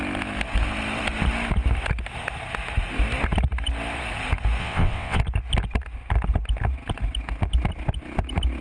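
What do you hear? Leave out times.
Dirt bike engine running under throttle, its note coming and going, largely buried under heavy wind buffeting on a helmet-mounted camera's microphone.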